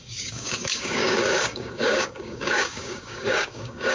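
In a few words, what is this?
chewing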